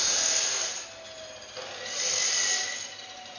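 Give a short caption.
Abrasive cut-off wheel cutting steel section in two loud bursts.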